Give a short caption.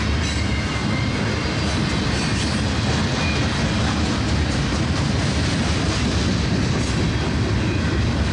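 Freight train rolling past at close range: steel wheels clicking over rail joints with a steady rumble, and now and then a thin wheel squeal.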